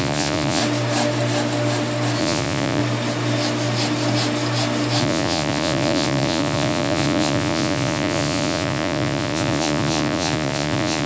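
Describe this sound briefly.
Pencil scratching on paper in quick, light, repeated sketching strokes. A steady low hum runs underneath.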